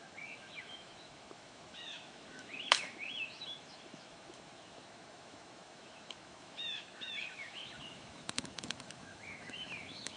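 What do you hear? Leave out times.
Small birds chirping faintly at a calm lake.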